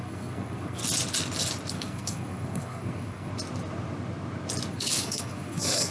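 Several short bursts of light clinking and rattling of small hard objects, with quiet gaps between them.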